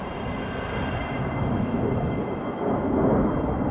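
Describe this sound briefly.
F-22 Raptor's twin turbofan engines on landing approach: a high, wavering howling whine over a jet rush.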